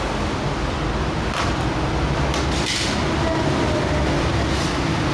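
A few sharp clacks of small plastic toy cars being handled and knocked together, the loudest about halfway through, over a steady low background hum.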